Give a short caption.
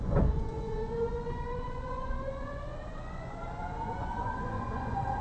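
Kyoto Subway Series 50 car's Mitsubishi GTO-VVVF traction inverter as the train starts to accelerate.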